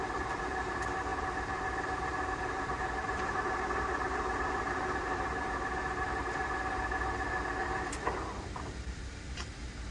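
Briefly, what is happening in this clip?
Vanguard CA6250C engine lathe running with its spindle and chuck turning: a steady mechanical whine made of several held tones from the geared headstock.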